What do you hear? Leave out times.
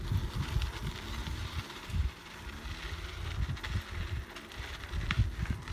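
Wind buffeting the microphone of a camera riding along on a moving mountain bike, with the bike's rattles and tyre noise over the bumpy dirt trail.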